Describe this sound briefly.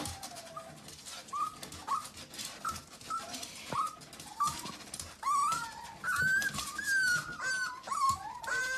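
A puppy whimpering and whining in short, high, wavering cries, one after another, with light clicks between them.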